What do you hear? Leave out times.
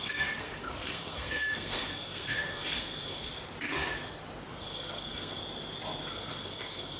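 A faint, steady, high cricket trill.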